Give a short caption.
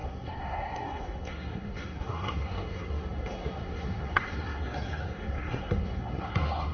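A basketball bouncing on a gym court during live play, with voices calling out on and around the court.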